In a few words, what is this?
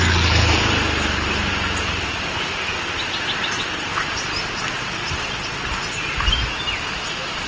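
motorcycle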